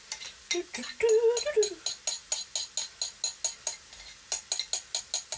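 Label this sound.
spoon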